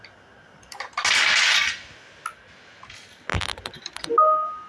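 Plastic toy parts being handled on a glass tabletop: a loud scrape lasting under a second about a second in, a quick run of sharp clicks and knocks past the middle, then a short squeak that rises and holds one pitch.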